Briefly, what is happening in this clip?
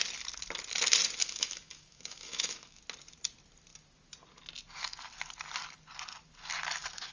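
Dry bar soap crunching and crackling as fingers crush and break off pieces of carved soap, in irregular bursts with short pauses.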